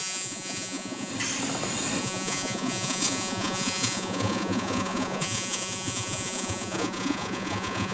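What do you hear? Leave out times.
The Great Southern passenger train passes close by, its NR class diesel-electric locomotives leading a long line of stainless-steel carriages. The wheels clatter over the rail joints.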